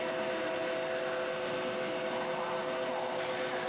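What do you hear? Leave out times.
Steady electrical hum with several held tones over a hiss, from the auxiliary equipment of an electric commuter train standing at the platform.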